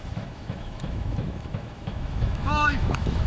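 Footsteps of several footballers running on a grass pitch, a steady run of low thuds. About two and a half seconds in, a short shouted call rises and falls in pitch.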